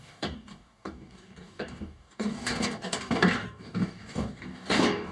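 A thin aluminum diamond-plate sheet being pushed and bent into place by hand. First come several sharp knocks, then two longer spells of scraping and wobbling sheet-metal rattle, one in the middle and one near the end.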